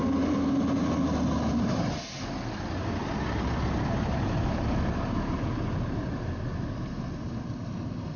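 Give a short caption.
Peterbilt 310 garbage truck's diesel engine pulling away and accelerating through the gears, fading as it drives off.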